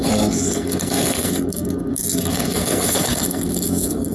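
A hand rummaging through a heap of costume jewelry: metal chains, beads and bangles clinking and rattling against each other, with plastic bags crinkling and a few sharper clicks.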